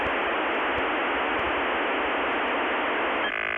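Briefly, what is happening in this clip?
Dial-up modem connecting over a phone line. A steady answer tone and a few switching tones come first.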